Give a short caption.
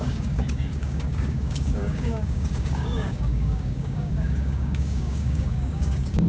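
Steady low rumble of an airliner cabin.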